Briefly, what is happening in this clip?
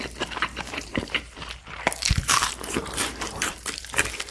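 Close-miked crunching and chewing of crispy fried chicken: bites into the battered drumstick's coating crackle sharply between spells of chewing.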